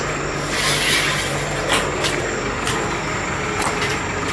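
Milk tanker truck's engine idling with a steady low hum, with a few light clicks over it.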